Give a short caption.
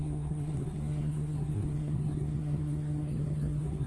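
Centrifugal dust-extractor fan running steadily: a constant low hum over a rush of air through the galvanized ducting and cyclone.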